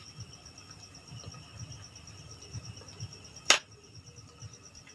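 An insect, such as a cricket, trilling steadily in a high, evenly pulsing tone. A single sharp click about three and a half seconds in is the loudest sound.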